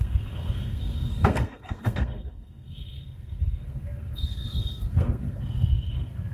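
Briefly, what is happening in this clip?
Road traffic heard from inside a car driving across an iron bridge: a steady low rumble of the car's engine and tyres, with vehicle horns honking several times.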